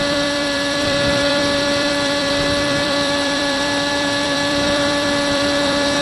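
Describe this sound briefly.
Hubsan Spyhawk RC plane's electric motor and propeller whining at a steady pitch, picked up by the onboard camera, with wind noise underneath.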